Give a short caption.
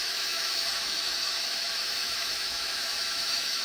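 Small birds chirping now and then against a quiet background, with one sharp click early.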